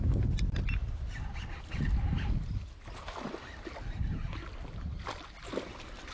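A hooked traíra (wolf fish) splashing and thrashing at the water's surface on the line as it is brought in against the bank, with low wind rumble on the microphone.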